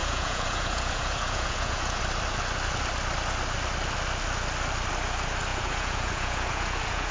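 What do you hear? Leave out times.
Muddy rain floodwater rushing steadily over a gravel and dirt track: a continuous hiss with a low rumble beneath it.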